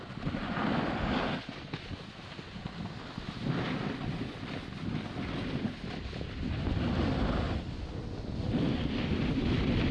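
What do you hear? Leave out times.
Snowboard sliding and scraping over packed snow through a run of turns, the hiss swelling with each turn, mixed with wind buffeting an action camera's microphone.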